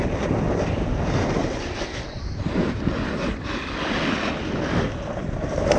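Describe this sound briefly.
Wind rushing over the microphone of a snowboarder's body-mounted camera, with the board scraping and hissing over packed snow.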